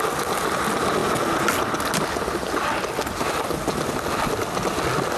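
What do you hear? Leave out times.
Skateboard wheels rolling over smooth concrete: a steady rolling noise, with a few light clicks and knocks from the board.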